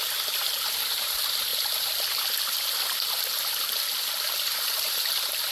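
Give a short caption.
A small stream spilling over rocks in a mini waterfall: steady splashing and trickling of running water.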